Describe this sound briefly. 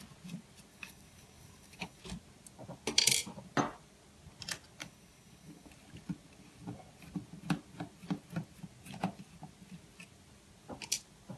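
Irregular small clicks and knocks of a screwdriver and fingers working on a plastic alarm-panel case and its circuit board while the screws are taken out.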